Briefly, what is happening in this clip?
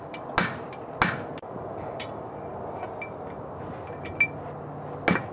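Hand hammer striking a red-hot railroad spike on an anvil.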